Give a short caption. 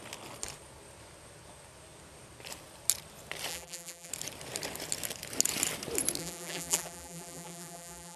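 Rustling and crinkling handling sounds with scattered sharp clicks and crackles, as a mushroom forager works.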